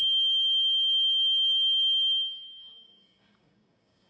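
A loud, steady high-pitched tone that holds for over two seconds and then fades away over about a second.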